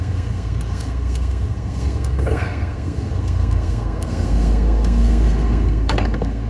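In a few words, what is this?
hand tools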